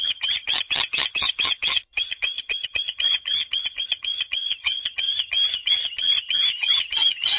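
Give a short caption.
Juvenile osprey calling.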